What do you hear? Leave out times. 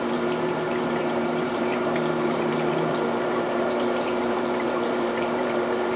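Potter's wheel turning under a large wet-clay pot as the wall is pulled up by hand: a steady hum with an even hiss of hands sliding on wet clay.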